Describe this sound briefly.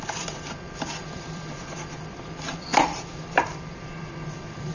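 Plastic jelly mould being handled on a glass plate, with light taps and scrapes.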